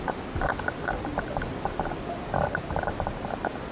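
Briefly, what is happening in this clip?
Underwater clicking and crackling picked up by a submerged camera.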